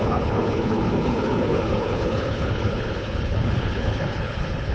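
Diesel engines of a Fendt tractor and a second tractor running hard under load, a steady heavy drone as they tow a lorry through deep mud.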